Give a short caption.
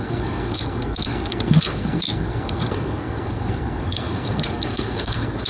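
Small plastic toy parts being handled: fingers working at a pink plastic toy ball to get tiny doll sunglasses out, giving irregular sharp plastic clicks and taps, about a dozen of them.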